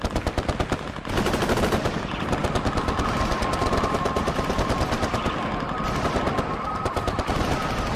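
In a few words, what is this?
machine gun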